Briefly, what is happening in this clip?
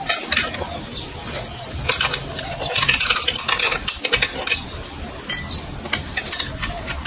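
Allen key and spanner clinking and scraping on a dirt bike's rear brake pedal pivot bolt as the bolt is undone: scattered sharp metallic clicks and taps.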